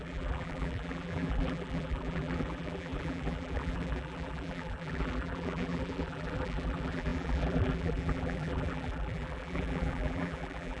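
Vehicle driving over beach sand, heard from inside: a steady low rumble of engine and tyres with wind buffeting the microphone.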